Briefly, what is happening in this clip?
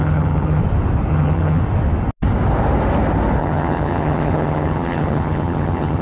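Jet airliner engines heard at an airport: a steady low rumble with a high whine over it as a Boeing 747 freighter lands. After a sudden cut comes the rumble of a three-engine FedEx freighter rolling on the ground, and after another cut that of a Boeing 777 on approach.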